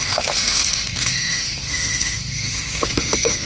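Light clicks and clinks of metal sockets and bits being handled in a plastic cordless-drill case: a couple about a second in and a quick cluster near the end, over a steady high-pitched background drone.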